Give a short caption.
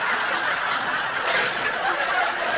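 A woman laughing helplessly, in one long unbroken fit of giggling.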